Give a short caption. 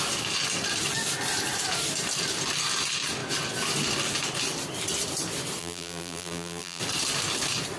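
Roasted peanuts being rubbed between the palms to loosen their skins, rustling and clicking as the nuts drop back onto the pan, in irregular bursts.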